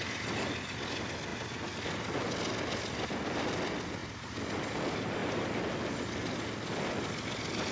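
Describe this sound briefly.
Diesel freight locomotives pulling a freight train past: a steady low engine drone under the rumble of wheels on the rails.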